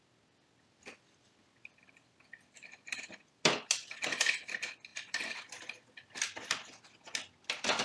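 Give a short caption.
Irregular clicks, knocks and light clatter of plastic and metal parts being handled as a Canon iR 3570 copier's fixing (fuser) assembly is taken apart by hand, with a couple of longer stretches of rustling.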